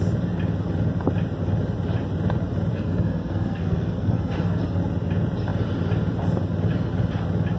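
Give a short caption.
Steady low hum of an Edison C150 phonograph's turntable running, with a card rubbing wet white glue over the turning Diamond Disc.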